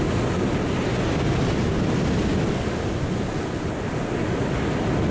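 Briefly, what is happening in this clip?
Sea waves breaking on a beach.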